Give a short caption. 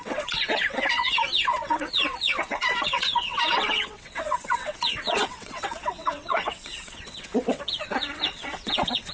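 Flock of chickens clucking while they peck at scattered corn: many short calls overlapping, with no pause.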